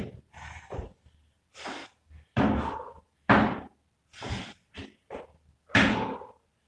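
Repeated thuds of feet landing on a plyo box and stepping back down onto the gym floor during box jumps, in an uneven run of separate knocks.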